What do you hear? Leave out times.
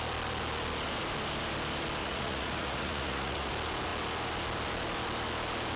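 Yamaha XT motorcycle engine pulling hard at speed, its note rising and stepping down at several gear changes, under heavy wind noise on the microphone.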